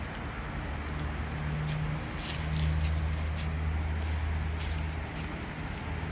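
Low engine hum of a motor vehicle that swells about one and a half seconds in and eases off again near the end, over a steady outdoor background noise.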